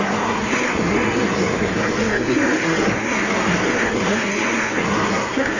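Loud, steady rush of a waterfall pouring into its plunge pool, heard close up from inside the pool, with voices over it.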